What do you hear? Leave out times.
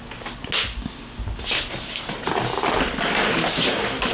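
Plastic parts of a 4moms baby swing being handled and fitted during assembly: scattered clicks and knocks, a few sharper ones, over rubbing and rustling.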